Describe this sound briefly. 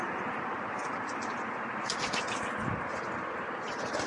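Steady hum of distant town traffic.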